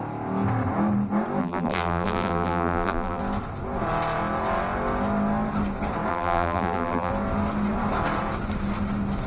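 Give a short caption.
Rally car heard from inside the cabin, launching from the stage start and accelerating hard along a gravel road. The engine revs rise and fall as it goes up through the gears.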